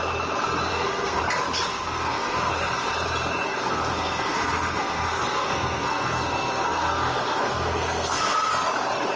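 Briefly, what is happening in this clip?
Tractor engine with a hydraulic log-loading crane running steadily.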